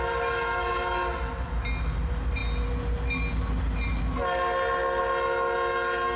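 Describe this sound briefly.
Horn of an ex-Conrail Norfolk Southern diesel locomotive sounding a chord in two long blasts.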